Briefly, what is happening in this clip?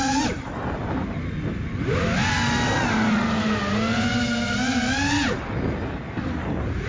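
Brushless motors and propellers of an iFlight Nazgul Evoque F5 5-inch FPV quadcopter whining in flight, heard from the camera on the drone. The pitch rises and falls constantly with the throttle, and the sound dips briefly several times as the throttle is eased off.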